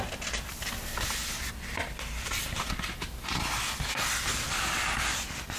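Pages of a paperback picture book being handled and turned: scattered soft taps and clicks, with a longer rustle of paper in the second half as the pages are flipped.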